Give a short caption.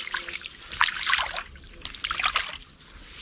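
Water sloshing and splashing in short, irregular bursts.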